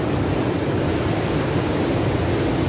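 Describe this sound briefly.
Small waterfall pouring over boulders into a shallow rocky pool: a steady rush of falling water that holds even throughout.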